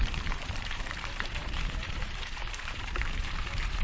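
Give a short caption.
Garden fountain jets splashing down in a steady patter of falling water. Wind rumbles on the microphone.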